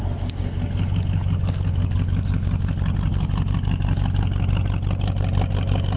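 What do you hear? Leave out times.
1985 Oldsmobile Cutlass engine idling steadily shortly after a cold start in about 10-degree cold.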